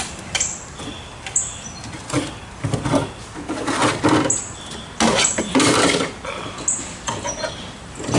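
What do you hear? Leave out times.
Old fittings being worked loose by hand from the bow of an aluminum boat: irregular squeaks, knocks and scrapes of metal and plastic, in clusters.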